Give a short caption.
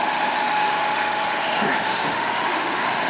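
Diesel engine of a 2008 Autocar WXLL garbage truck running with a steady whine while the Labrie Automizer's automated arm lifts a cart over the hopper.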